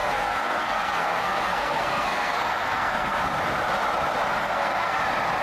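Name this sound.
steam locomotive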